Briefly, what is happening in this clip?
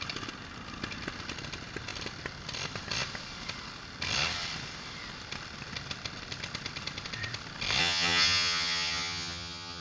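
Trials motorcycle engine running under the rider as the bike rolls down a gravel track.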